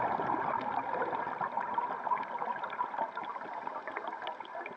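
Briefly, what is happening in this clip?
Scuba regulator breathing heard underwater.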